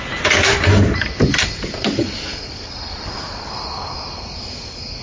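A wooden plank door being handled and pushed open, with a short run of knocks and scrapes in the first two seconds. A faint steady high hum follows.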